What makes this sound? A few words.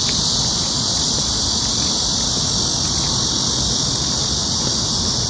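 insects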